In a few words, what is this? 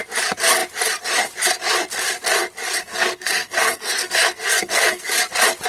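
hand saw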